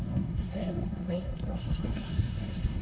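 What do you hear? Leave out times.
Spinning reel cranked steadily as a hooked fish is reeled in from a boat, with a steady low hum underneath and occasional knocks of handling and of the rod against the boat.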